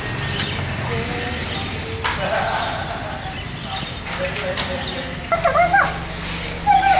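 A cat meowing three times in the second half: short calls that bend in pitch, over a low steady hum.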